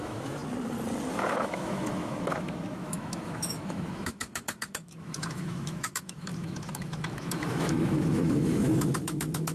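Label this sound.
car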